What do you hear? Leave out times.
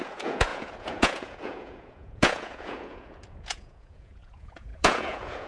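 Several duck hunters' shotguns firing a volley at a flock of teal.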